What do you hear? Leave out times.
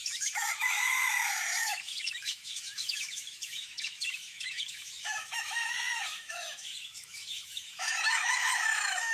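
A budgerigar flock chattering and warbling non-stop.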